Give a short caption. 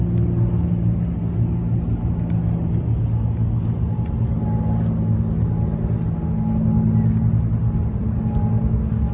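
The 6.8-litre V10 petrol engine of a 1999 Ford F-350 Super Duty idling steadily, a low even hum with no revving.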